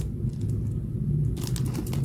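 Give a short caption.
Plastic shrink wrap and plastic sleeves crinkling in the hands.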